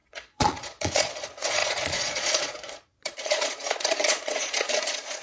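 Hands rummaging through a plastic pot of loose LEGO bricks, the small plastic pieces clattering and rattling against each other. It starts about half a second in, stops briefly near the middle, then carries on.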